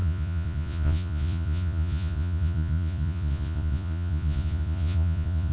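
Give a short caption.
Robin DR400 light aircraft's piston engine and propeller running at low taxi power, heard inside the cabin as a steady low drone while the plane rolls along the taxiway.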